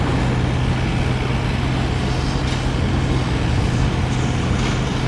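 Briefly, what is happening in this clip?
Steady low hum and rumble of a large container ship, the 333 m YM Upsurgence, passing close by under way.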